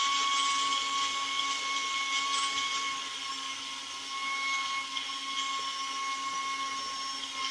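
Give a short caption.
Pneumatic angle grinder running free on compressed air.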